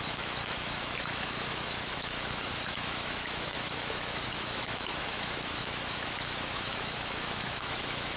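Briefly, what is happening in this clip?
Rainforest ambience.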